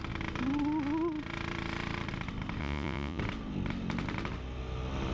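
Two-stroke single-cylinder engine of a Yamaha RX King motorcycle running under way with a noisy exhaust. The revs dip and climb again about three and a half seconds in.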